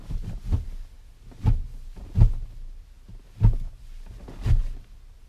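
A series of dull, low thumps, about six of them roughly a second apart and unevenly spaced.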